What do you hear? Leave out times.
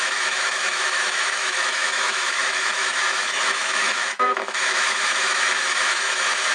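P-SB7 spirit box in reverse sweep through stereo speakers: a steady hiss of radio static with chopped station fragments.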